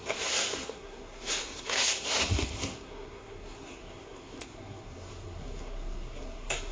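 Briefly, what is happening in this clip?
Kitchen handling sounds as seasoning goes into a soup pot: a few short rustling, scraping bursts and a soft thump.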